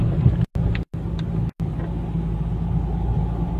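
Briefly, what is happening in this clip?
Steady low rumble of a car being driven, engine and road noise heard from inside the cabin.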